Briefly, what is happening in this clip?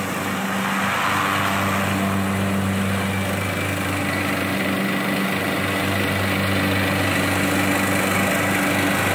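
Riding lawn mower's engine running steadily as it cuts tall grass, a constant low engine hum with its blades engaged.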